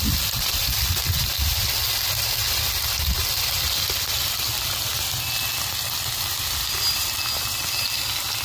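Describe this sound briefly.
Pork sizzling on a hot gopdol stone griddle.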